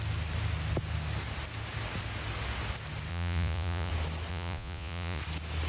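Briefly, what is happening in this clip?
Steady rain falling on leaves and ground, a dense even hiss, with a low rumble underneath.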